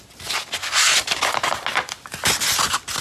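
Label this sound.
book page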